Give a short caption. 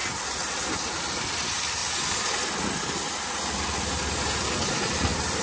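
Sponge boat's engine running steadily with a low pulsing rumble, under a constant rushing hiss.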